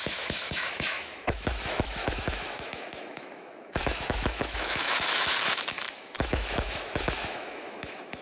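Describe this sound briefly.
Fireworks going off in a rapid string of sharp bangs over dense crackling.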